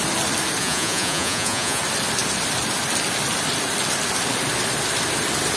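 Heavy rain falling steadily, an even hiss with no letup, that breaks off for an instant near the end.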